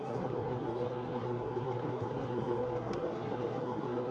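Metal lathe running steadily, its motor and headstock gearing giving an even hum with a few constant tones.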